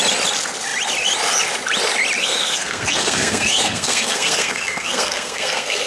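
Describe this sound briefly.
Arrma Senton 3s BLX RC truck's brushless motor and drivetrain whining, many short rises and falls in pitch as the throttle is worked, with tyre noise over mud and stones.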